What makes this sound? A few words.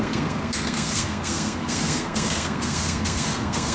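spray can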